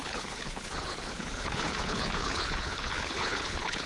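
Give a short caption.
Mountain bike riding down a slippery, muddy trail: a steady rough noise of tyres, chain and frame rattle, with many small knocks as it goes over the ground.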